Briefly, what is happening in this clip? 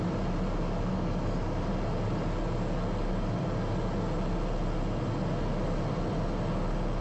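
Single-engine propeller aircraft's engine and propeller droning steadily, heard from inside the cockpit on final approach.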